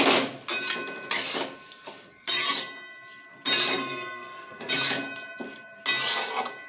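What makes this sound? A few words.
spatula and pan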